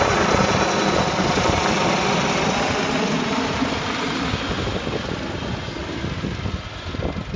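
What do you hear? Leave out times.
Air ambulance helicopter climbing away after take-off.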